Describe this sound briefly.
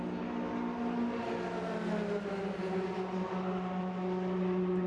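Engines of several racing pickup trucks running at speed on the oval, their pitches sliding up and down as they pass and overlap in a continuous drone.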